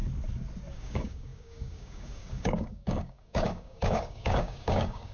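Steady low hum, then about six sharp knocks roughly half a second apart through the second half, from work on a differential being reassembled.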